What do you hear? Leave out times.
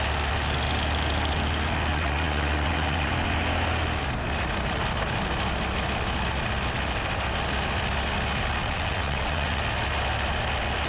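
Motorcycle engine running steadily with road noise, among other motorbikes and cars in city traffic.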